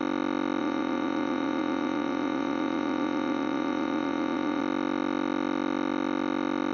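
A steady, unchanging drone: one low tone with several higher tones held above it, at a constant level with no breaks.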